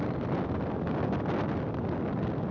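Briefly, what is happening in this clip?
Steady wind rushing over the microphone of a motorcycle at cruising speed, with the bike's running noise mixed in underneath.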